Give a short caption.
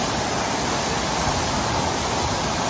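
Water from a broken fire hydrant gushing uncontrolled and raining down as spray onto pavement: a steady, even rushing hiss.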